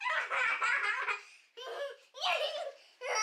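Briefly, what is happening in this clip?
Children laughing in several bursts.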